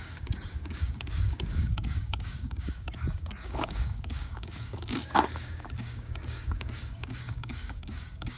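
Plastic trigger spray bottle spritzing liquid onto galvanized corrugated roofing metal, a quick steady run of short squirts at about three a second. One squirt about five seconds in is louder.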